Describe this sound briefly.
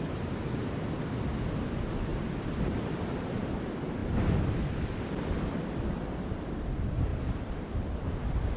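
Wind buffeting the microphone: a steady low rush.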